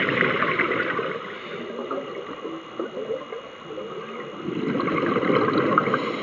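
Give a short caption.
Scuba diver's exhaled bubbles rushing from the regulator, heard underwater.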